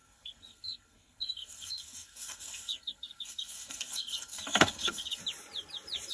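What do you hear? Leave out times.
Young pullets chirping and peeping continuously in quick, high notes.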